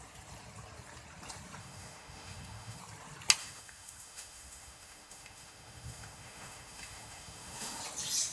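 Water trickling and dripping, with one sharp click about three and a half seconds in and a brief hissing rustle near the end.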